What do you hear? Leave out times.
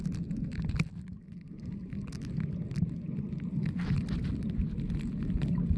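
Muffled underwater noise picked up through a Samsung Galaxy S7 Edge's microphone while submerged in seawater: a steady low rumble of moving water with scattered clicks and crackles throughout.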